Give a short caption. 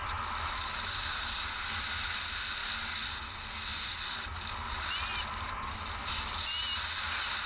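Wind buffeting a paraglider's camera.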